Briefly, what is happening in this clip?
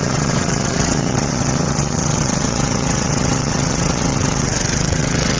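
Bolens ST110 garden tractor's engine running loud and steady during a test drive, its pitch shifting slightly now and then.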